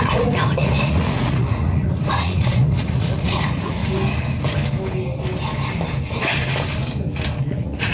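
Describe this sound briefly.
Fingertips scratching, tapping and rustling the plastic petals and bumpy textured holder of an artificial flower close to the microphone.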